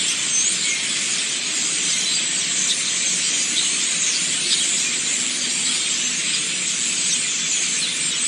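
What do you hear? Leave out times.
A huge flock of perched birds calling all at once: a dense, steady chatter of countless overlapping high chirps that never lets up.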